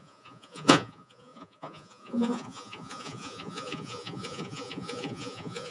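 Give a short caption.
Epson L805 inkjet printer printing a sheet.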